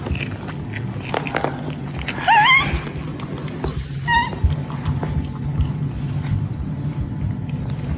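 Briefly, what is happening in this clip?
Capuchin monkey making short, high squeaky chirps with quick up-and-down pitch bends, some single and some in quick runs of two or three.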